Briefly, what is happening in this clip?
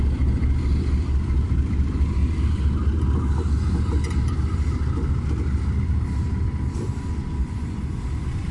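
Freight train passing slowly at close range over a street-running track.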